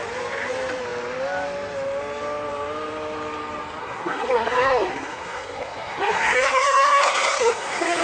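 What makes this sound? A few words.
RC boat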